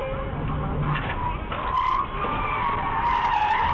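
Car tyres squealing in a skid as the car slides off the road: a wavering high squeal starts about two seconds in and grows louder, over the running road noise.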